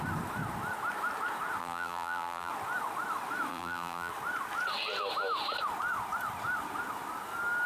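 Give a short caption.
Emergency vehicle siren: a slow wail falling in pitch.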